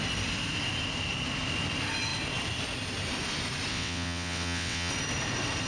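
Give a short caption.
CSX double-stack intermodal freight cars rolling steadily past, with a continuous rumble and clatter of steel wheels on the rails and a few brief, high wheel squeals.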